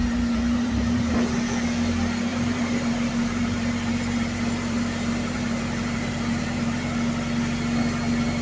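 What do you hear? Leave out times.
Double-decker bus running in the garage.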